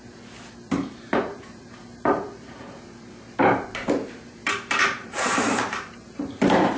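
Pine chair parts being handled and set down: a string of wooden knocks and clunks, the loudest near the end, with a short hiss about halfway through.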